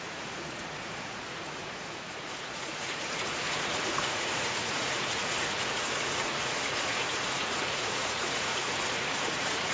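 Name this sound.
running water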